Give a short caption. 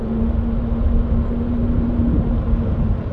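Mountain bike rolling over fresh asphalt, its knobby tyres giving a steady hum over a low rumble of wind on the microphone.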